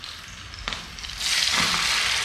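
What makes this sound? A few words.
frying oil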